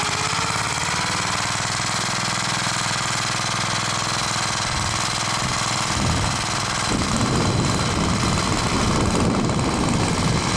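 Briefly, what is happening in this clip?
1947 Clifford Mk1 walking tractor's JAP engine running loud and steady under load as it pulls a plough through the soil.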